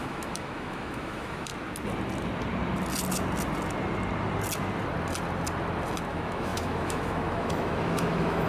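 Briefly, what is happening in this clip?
Street traffic noise with a vehicle engine humming, overlaid by scattered sharp clicks and light scraping from hands working at a concrete edge.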